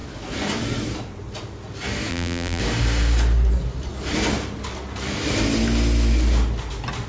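Electric sewing machine running in two short bursts of about a second each, the second a couple of seconds after the first, with a low motor hum.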